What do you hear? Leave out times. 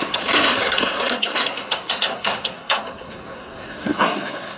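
Coleman liquid-fuel camp stove being pressurised.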